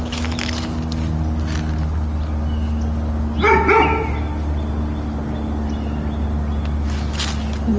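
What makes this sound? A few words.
dog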